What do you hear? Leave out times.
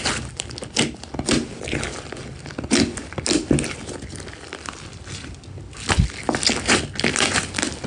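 Hands kneading, stretching and pressing thick slime mixed with foam beads, making irregular wet crackles, pops and squelches as air pockets in the slime burst. The crackles come in clusters separated by quieter spells.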